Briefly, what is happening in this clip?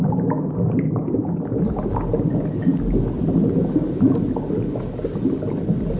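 Water bubbling and gurgling as heard underwater, with many small pops over a low steady rumble.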